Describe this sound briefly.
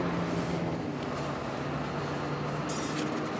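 Scania 560 V8 truck engine heard from inside the cab, pulling along under load, its note rising and dipping briefly a couple of times as the Opticruise gearbox changes gear.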